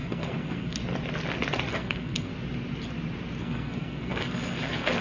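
Kettle corn crunching as it is chewed, a scatter of small crackles over a steady low hum.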